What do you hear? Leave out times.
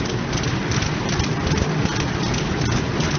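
Paper-bag bottom pasting machine running.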